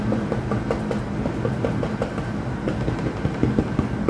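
Flat paintbrush pressing and dabbing black acrylic paint onto a cardboard box to build up a pine tree, heard as faint, irregular light taps several times a second over a low steady hum.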